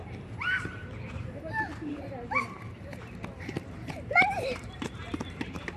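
Young children's voices: short, high calls and shouts, about four of them, the loudest about four and a half seconds in, with no clear words.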